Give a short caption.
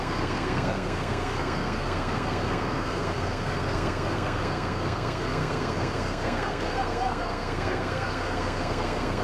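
Steady engine and road noise heard from inside a crowded bus cabin, with people talking under it.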